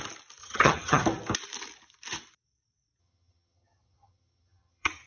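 Clear plastic packaging crinkling and crackling for about three seconds. Then, a little before the end, a single sharp plastic click as the figure's foot is pegged onto its base.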